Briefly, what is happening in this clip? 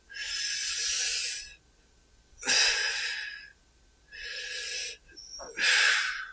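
A man breathing hard from exertion during a clubbell workout.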